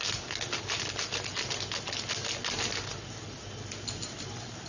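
Onions, tomatoes, garlic and cashews frying in butter in a non-stick pan, crackling with quick, irregular pops; the crackle thins out and quietens about three seconds in.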